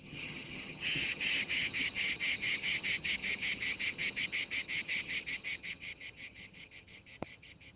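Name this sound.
cricket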